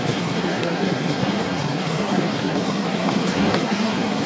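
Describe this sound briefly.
Steady rushing of wind and water with a low machinery hum, heard from the open deck of the steamship Badger while it is underway. The hum.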